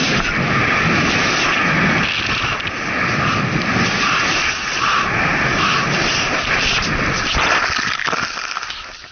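Wind buffeting the microphone with skis hissing through snow on a fast downhill run. The sound dies away near the end as the skier slows down.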